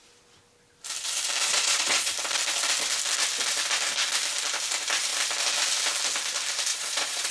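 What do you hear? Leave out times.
Kale sizzling in hot grapeseed oil in a cast-iron skillet.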